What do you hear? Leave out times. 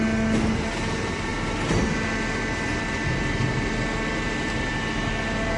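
Hydraulic paper baler's power unit running steadily: a motor-and-pump hum with several fixed whining tones.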